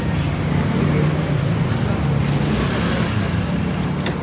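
Street traffic: vehicle engines running in a steady low rumble, with the hiss of passing road traffic.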